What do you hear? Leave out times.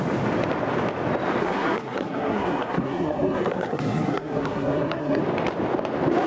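Many distant fireworks and firecrackers going off at once: a dense, steady wash of bangs and crackling, with frequent sharp pops.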